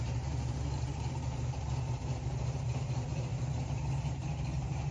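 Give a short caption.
1969 Chevrolet Camaro's 383 stroker V8 idling steadily with a low, even rumble.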